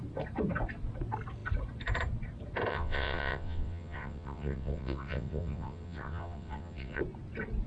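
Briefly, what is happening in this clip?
Small waves lapping and ticking irregularly against the boat hull.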